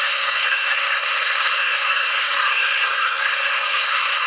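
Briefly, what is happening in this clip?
Handheld MAPP gas torch burning with a steady hiss as it heats a copper pipe joint for brazing.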